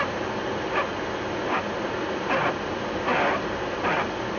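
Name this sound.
windshield wiper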